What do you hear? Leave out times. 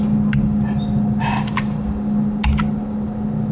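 Scattered clicks of a computer keyboard and mouse, a few separate keypresses and clicks with gaps between them, over a low steady hum.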